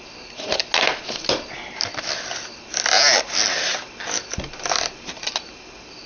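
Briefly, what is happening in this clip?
VHS tapes and their sleeves being handled.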